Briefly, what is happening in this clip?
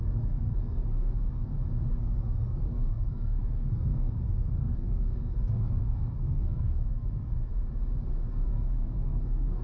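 A car being driven, a steady low rumble of engine and road noise.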